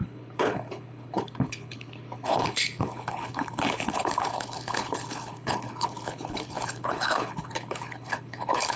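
Cellophane shrink-wrap crinkling and crackling as it is stripped from a cardboard trading-card box, then the box's cardboard flap being pulled open, with irregular sharp clicks and rustles.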